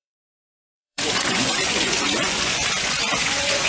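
Silence for about the first second, then a steady hiss of splashing water cuts in suddenly: a pond fountain's spray falling back onto the water, with faint voices behind it.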